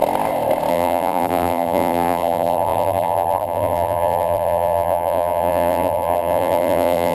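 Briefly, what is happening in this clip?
Yamaha YZ450F single-cylinder four-stroke dirt bike engine running under way, its revs rising and falling as the bike rides along a dirt track, over a steady rush of wind noise.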